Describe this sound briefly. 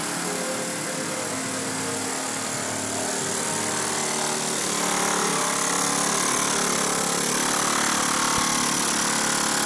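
Pneumatic air hammer with a chasing tip, hammering bronze sheet in repoussé work: a loud, continuous rapid hammering of the tool against the metal.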